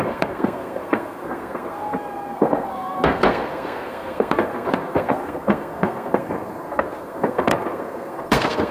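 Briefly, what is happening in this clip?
Aerial firework shells bursting in a large display: many sharp bangs at irregular intervals, some in quick clusters, with no let-up.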